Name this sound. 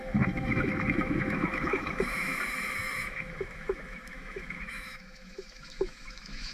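bubbles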